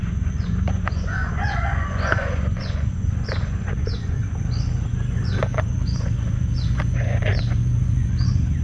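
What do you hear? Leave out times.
Outdoor ambience.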